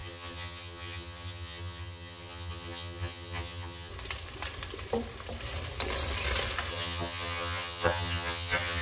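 Chicken pieces frying in butter and olive oil in a pot, a steady sizzle, with a utensil stirring and knocking against the pot now and then. The sizzle grows louder about five and a half seconds in.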